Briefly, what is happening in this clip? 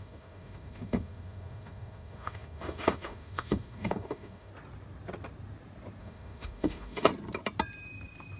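Pliers clicking and scraping against a scooter wheel rim as a rubber valve stem is pulled through the rim hole.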